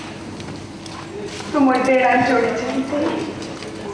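A woman's voice reciting a line of Odia verse in a single phrase about halfway through, with a quieter stretch before it and a faint steady low hum underneath.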